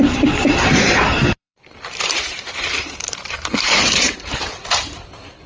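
A clear plastic bag crinkling and rustling in irregular bursts as an animal noses and chews into it. Before this, a stretch of other sound with a few short chirps cuts off abruptly about one and a half seconds in.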